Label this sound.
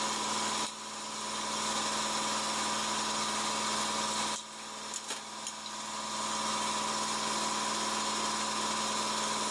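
air hammer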